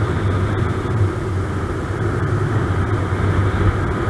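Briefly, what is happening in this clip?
Steady rush of wind over a paraglider pilot's camera microphone in flight, with a low rumble underneath and no gaps.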